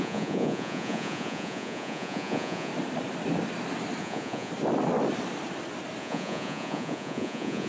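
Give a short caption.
Metro-North commuter trains rolling close beneath, one after another.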